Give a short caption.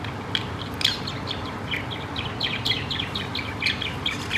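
Budgerigars chirping in rapid bursts of short, high chirps.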